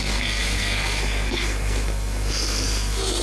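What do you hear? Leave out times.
A person breathing audibly, with several breathy exhales and sighs over a steady low hum from the tape.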